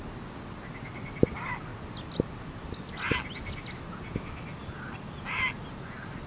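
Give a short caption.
Waterbirds calling.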